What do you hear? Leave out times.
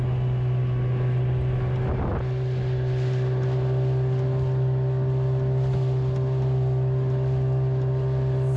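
Motorboat engine running steadily at speed under way.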